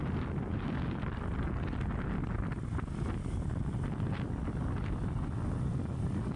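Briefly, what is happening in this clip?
Heavy low wind rumble on the microphone of a camera travelling alongside a road cyclist, mixed with the running noise of a motor vehicle.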